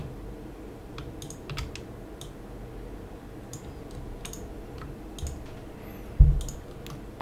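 Computer mouse clicking, a dozen or so scattered clicks at an irregular pace over a faint steady hum, with one dull low thump about six and a half seconds in.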